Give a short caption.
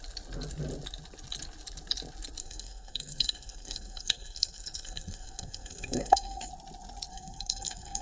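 Underwater sound picked up by an action camera on a freediving spearfisher: a steady crackle of small clicks.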